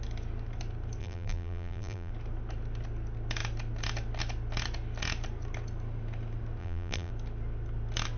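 Small clicks and ticks of a screwdriver turning a screw into a plastic Tamiya RC gearbox housing, with the parts shifting in the hands. A quick run of sharper clicks comes about three and a half seconds in, then two single clicks near the end.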